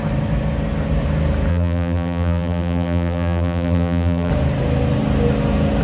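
A large engine running steadily with a low, even drone.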